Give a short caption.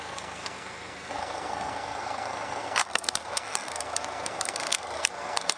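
Car engine idling as its tyre rolls slowly over small plastic toy trucks, with sharp cracks and crunches of the plastic breaking several times.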